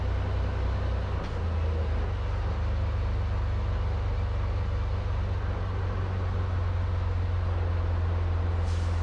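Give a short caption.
Semi truck tractor driving without a trailer.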